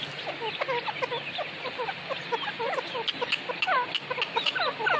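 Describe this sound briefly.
Grey francolin chicks and adult calling: many short, quick chirps rising and falling in pitch.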